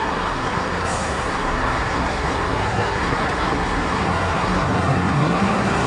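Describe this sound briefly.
Class 121 'bubble car' single-car diesel railcar pulling away.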